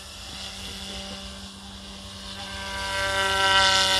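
Radio-controlled model helicopter flying, a steady whine of its motor and rotor that grows louder and shifts slightly in pitch near the end as it comes closer.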